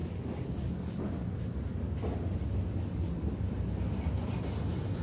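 Freight train cars rolling past: a steady rumble of steel wheels on the rails, with occasional clacks over the rail joints.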